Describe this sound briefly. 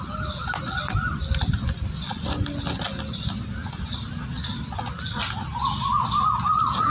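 Caged male black francolin calling.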